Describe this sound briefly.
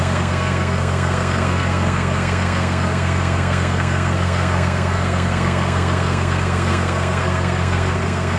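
An engine idling steadily, an even low hum that does not change.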